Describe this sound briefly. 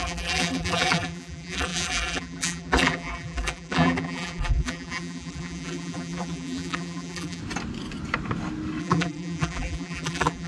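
Scattered clicks, knocks and rattles of tools and cables being handled while cables are connected into a switchboard.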